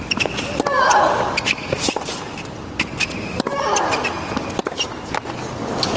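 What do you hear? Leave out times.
Tennis rally on a hard court: sharp pops of the racket striking the ball and the ball bouncing, with a player's short grunt on some shots.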